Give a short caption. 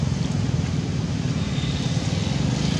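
Steady low drone of a running engine or motor, with a hiss over it.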